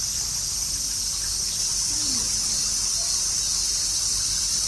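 Steady, high-pitched insect chorus shrilling without a break.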